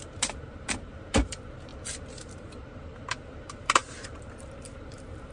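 Sharp clicks and crinkles as a straw is unwrapped and pushed through the plastic lid of a fast-food soft-drink cup, the loudest a knock about one and a half seconds in. A steady low rumble of the car cabin runs underneath.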